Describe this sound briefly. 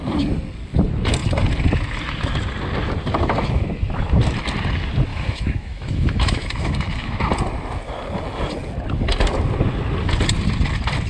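Wind rushing over the GoPro microphone on a fast downhill mountain-bike run, with the Canyon Torque's tyres rolling over dirt and gravel and the bike knocking and rattling over bumps.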